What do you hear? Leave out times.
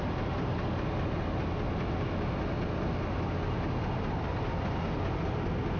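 Massey Ferguson 86 combine harvester running steadily at raised revs, its threshing mechanism engaged to blow dust and chaff out of the machine.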